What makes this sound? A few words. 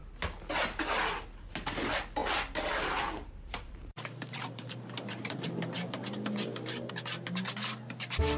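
hoe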